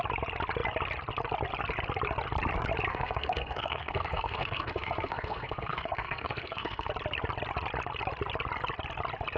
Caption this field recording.
Flowing stream caused by snow melt near Eastman Hall, Recorded with a hydrophone